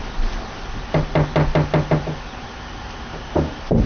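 A quick run of about seven hollow knocks, roughly six a second, on a resonant surface, then two louder thumps near the end, the last the loudest.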